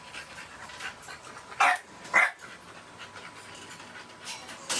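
An American bully puppy panting steadily, with two loud, short breathy bursts about one and a half seconds in and a weaker one near the end.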